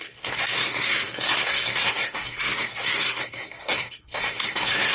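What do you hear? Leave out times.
Newly assembled black metal stand's mechanism clicking and rattling rapidly as its handle is worked by hand, in long runs broken by short pauses; the mechanism is working but the stand is not yet fixed in place.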